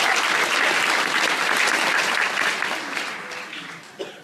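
A roomful of people applauding: dense clapping that thins out and dies away about three to four seconds in.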